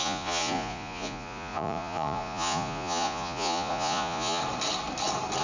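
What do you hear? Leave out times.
Hand ratchet clicking as it tightens the brake caliper bracket bolts.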